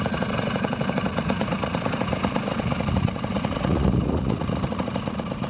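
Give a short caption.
Yamaha MT125 Elsinore's two-stroke single-cylinder engine idling steadily through its custom muffler, with a few brief rises in engine speed.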